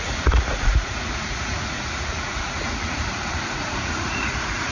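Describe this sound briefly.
Steady outdoor background noise.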